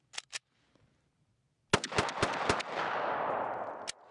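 A rapid string of handgun shots: two sharp clicks about half a second in, then shots begin about two seconds in and run together into a dense burst of fire that cuts off suddenly about two seconds later.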